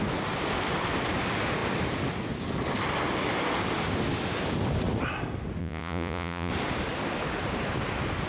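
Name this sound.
ocean waves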